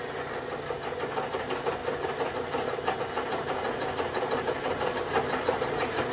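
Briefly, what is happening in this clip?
A 14-inch PCD flycutter on a vertical milling machine, spinning at about 600 RPM and taking a cut across an aluminum engine-block deck at maximum table feed: a rapid, regular ticking of the insert striking the metal over a steady machine hum.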